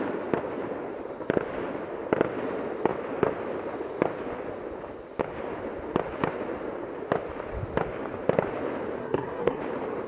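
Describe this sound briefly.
Professional fireworks display.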